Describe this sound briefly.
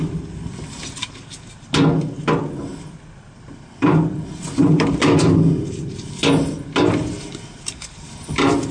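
Gloved hands working the wiring at a furnace condensate pump: irregular handling knocks, clicks and rubbing of wire and fittings against the pump.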